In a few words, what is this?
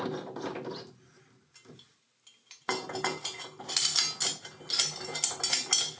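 tub spout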